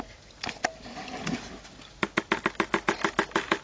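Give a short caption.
Handling noise from a baiting spoon in a bucket of seed bait: scattered clicks and scrapes.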